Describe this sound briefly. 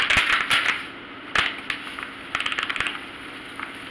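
Plastic seasoning packet crinkling and rustling in irregular bursts, with a few sharp clicks, as it is handled and opened.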